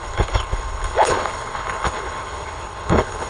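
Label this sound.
golf club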